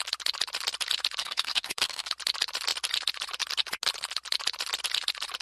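Dense, rapid crackling and clicking, like fine rasping, offered as the sound of a snail. It comes in three near-identical stretches of about two seconds, each broken off by a split-second gap, as a short loop repeated.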